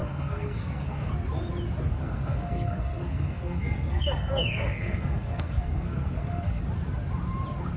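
Chickens clucking and scattered bird calls, with one clearer falling call about four and a half seconds in, over a low steady background rumble.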